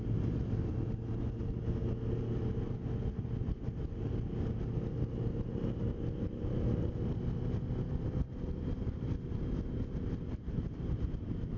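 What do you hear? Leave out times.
Kawasaki motorcycle engine running at a steady cruise, heard from the rider's seat over wind and road noise. Its pitch rises and falls gently a couple of times.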